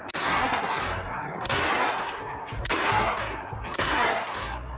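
Daniel Defense DDM4 V7P AR-15 pistol in 300 Blackout firing four shots, about a second apart. Each shot is a sharp crack with a long echoing tail.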